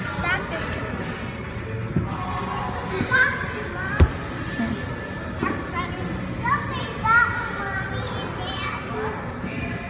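Children playing: short high-pitched calls and chatter over the steady background din of a large indoor hall, with one sharp knock about four seconds in.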